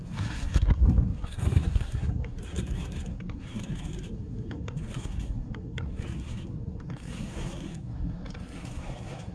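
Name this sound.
outboard motor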